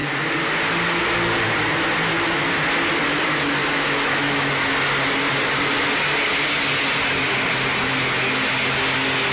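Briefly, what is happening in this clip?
Alcohol-burning John Deere light super stock pulling tractor launching at full throttle and pulling the sled.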